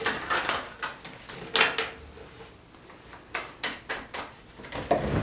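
A tarot deck being shuffled by hand: a string of irregular light card taps and slaps, with a heavier knock near the end.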